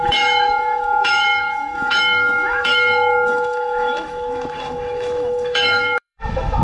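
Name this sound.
temple bell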